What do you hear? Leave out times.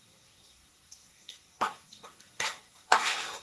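Fork and spoon scraping and clicking against a plate while instant fried noodles are eaten: a handful of short scrapes.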